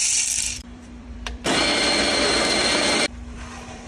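Whole coffee beans rattle as they are poured into the hopper of a Fellow Opus conical burr grinder. About a second later the grinder's motor runs steadily for about a second and a half, grinding the beans, then cuts off.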